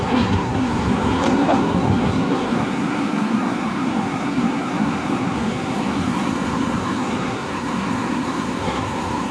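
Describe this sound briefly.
Wyze robot vacuum running: a steady whir from its suction fan and brushes.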